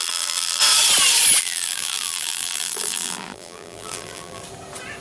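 Drill press running and boring into a wooden blank, a loud whine whose pitch lines slide downward in the second and third seconds; it cuts off abruptly about three and a half seconds in, leaving quiet room tone.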